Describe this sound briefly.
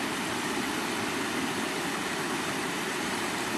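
Shallow rocky river flowing over stones and small rapids: a steady, even rush of water.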